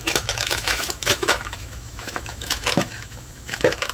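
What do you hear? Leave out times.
Cardboard Yu-Gi-Oh! booster box being handled and folded.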